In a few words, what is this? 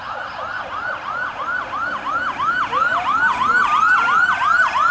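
police siren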